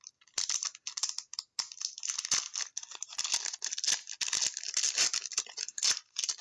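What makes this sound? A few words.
card pack wrapper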